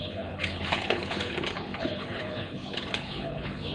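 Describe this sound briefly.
Aluminium foil being unwrapped by hand, crinkling with scattered sharp crackles.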